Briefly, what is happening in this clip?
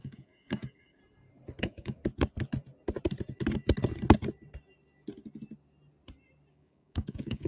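Typing on a computer keyboard: quick runs of key clicks in two main bursts.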